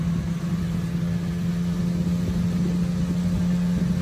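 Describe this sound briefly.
Small boat's motor running under way, with a steady drone.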